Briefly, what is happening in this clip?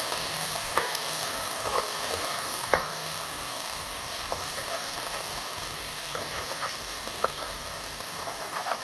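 Tomatoes and garlic sizzling in hot oil in a wok, with a metal spatula clinking and scraping against the pan as they are stirred.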